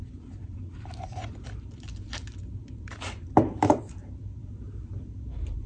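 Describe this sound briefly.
Handling noise from a mountain-bike pedal with a fabric foot strap being lifted off a kitchen scale: rustling and scraping.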